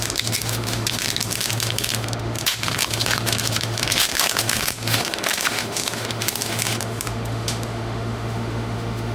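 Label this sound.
card pack wrapper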